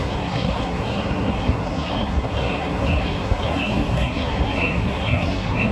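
A small bird chirping in a quick series of short high notes, over a steady low rumble and hum.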